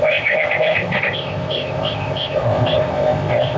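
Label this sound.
dove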